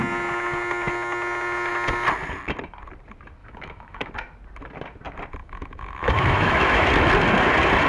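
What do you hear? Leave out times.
Electric toy train set running on its track, a steady whirring rattle of motor and wheels.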